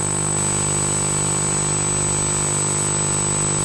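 Steady electrical hum and hiss on the audio line, with a thin high-pitched whine over it. It does not change throughout, and there is no voice.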